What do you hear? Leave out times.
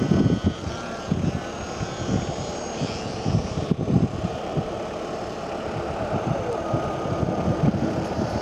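Radio-controlled model airplane's motor and propeller running in flight: a thin whine that drifts up and down in pitch as the plane manoeuvres. Gusty wind rumbles on the microphone underneath.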